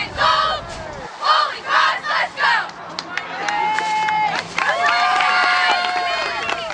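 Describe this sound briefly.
A cheerleading squad shouting a chant together: rhythmic short shouted syllables.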